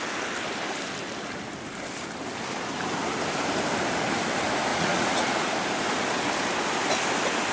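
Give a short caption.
Small waves washing onto a sandy shore: a steady rush of surf that swells and eases several times.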